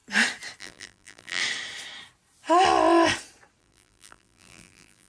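A woman's breathy exhale, then about three seconds in a louder, short voiced sigh with a falling pitch.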